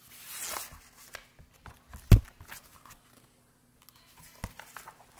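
Paper rustle of a book page being handled and turned, then a single sharp thump about two seconds in, followed by a couple of faint taps.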